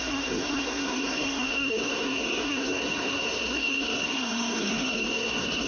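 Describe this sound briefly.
Small electric pressure washer running steadily under load as water sprays from the gun onto concrete.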